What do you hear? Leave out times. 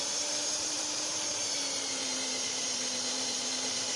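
Stand-mounted electric diamond core drill running steadily as its wet core bit cuts into a concrete slab.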